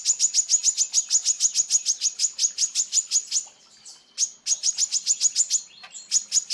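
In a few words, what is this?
sunbird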